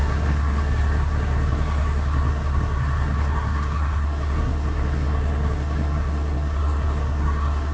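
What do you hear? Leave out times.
Kubota L3301 tractor's three-cylinder diesel engine running steadily.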